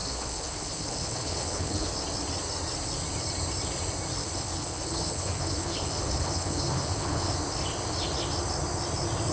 組合屋生態池, 埔里鎮桃米里 - Birds singing
Birds singing, Traffic Sound, Ecological pool
Zoom H2n MS+XY
Puli Township, 桃米巷16號, 13 August 2015